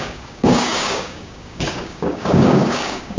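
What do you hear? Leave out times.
Cardboard boxes being handled and opened with a box cutter, making irregular rustles, scrapes and thumps of cardboard and packing paper.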